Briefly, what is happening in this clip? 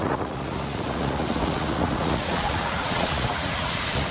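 Wind buffeting the phone's microphone over the steady rush of water from a boat under way.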